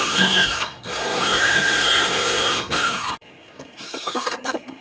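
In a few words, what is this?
cordless drill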